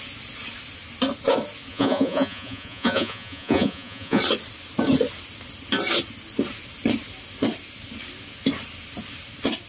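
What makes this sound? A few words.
stir-frying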